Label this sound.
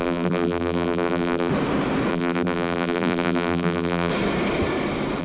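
tram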